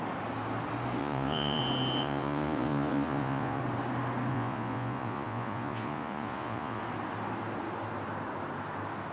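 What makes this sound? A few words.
subway train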